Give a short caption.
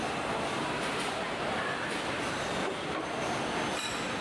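Double-colour EVA foaming press in operation, its mould platens moving, heard as a steady dense mechanical din.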